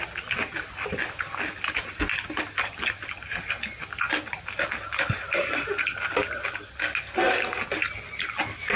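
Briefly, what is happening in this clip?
Close-up chewing and lip-smacking of people eating rice and mutton curry by hand, full of small wet clicks at an uneven pace.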